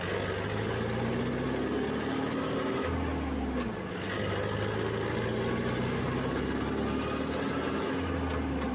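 Yanmar 1160 SR turbo tractor's diesel engine pulling on the move through a straight exhaust off the turbo. Engine speed drops near the start, about four seconds in and near the end, climbing in between, with a faint high turbo whistle rising with the revs and falling away at each drop.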